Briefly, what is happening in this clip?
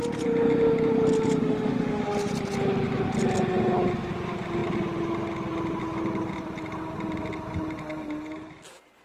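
A racing motorcycle running at speed: a loud, steady tone over a rushing noise.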